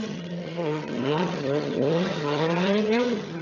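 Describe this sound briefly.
Motorcycle engine revving up and down over and over as the stunt bike circles and drifts.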